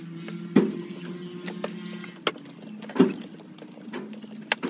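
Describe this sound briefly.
A kitchen knife chopping on a cutting board: a few sharp knocks.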